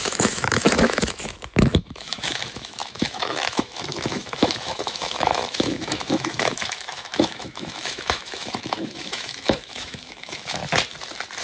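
A white mailer package being crinkled and torn open by hand: irregular crackling and rustling with frequent sharp clicks, and a couple of louder knocks about one and a half seconds in.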